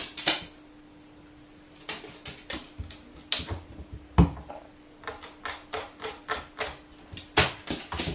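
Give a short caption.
A carrion crow's claws clicking on a wooden floor and its beak tapping and pushing a plastic dipper cup.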